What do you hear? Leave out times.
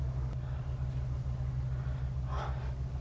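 A steady low rumble.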